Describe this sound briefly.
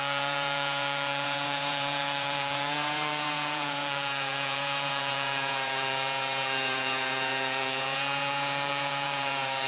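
Earthquake E43 one-man post-hole auger's 43cc two-stroke engine.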